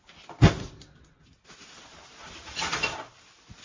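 A cardboard box of VHS tapes thumps down once on a concrete floor, followed by the crinkling rustle of a black plastic trash bag being handled.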